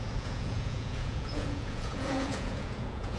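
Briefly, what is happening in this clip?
City road traffic: a steady low rumble of engines and tyres.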